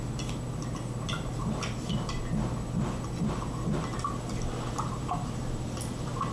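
A wooden popsicle stick stirring salt into vinegar in a glass cup, giving scattered light clinks and taps against the glass, with a couple of sharper taps near the end.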